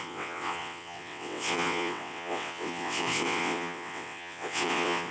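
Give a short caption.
Water splashing as woven bamboo polo fish traps are pushed down into shallow water.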